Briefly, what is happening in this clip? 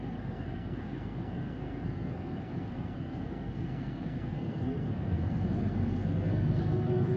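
City bus heard from inside the cabin. Its engine runs with a steady low hum.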